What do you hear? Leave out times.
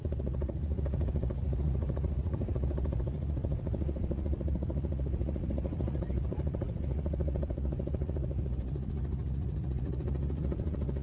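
Helicopter in flight heard from inside the cabin: a loud, steady drone of engine and rotor with a strong low hum.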